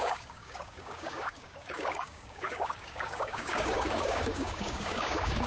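Water splashing and lapping in irregular, uneven bursts, with a low rumble that gets stronger about four seconds in.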